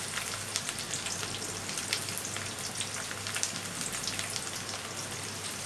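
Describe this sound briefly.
Chopped onion, garlic and ginger frying in hot oil in an aluminium karahi, a steady crackling sizzle as a spatula stirs them: the tempering for a dal.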